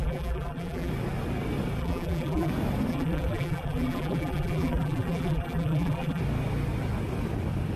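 Harley-Davidson Sportster 883's air-cooled V-twin engine running steadily, heard from a microphone on top of the rider's helmet.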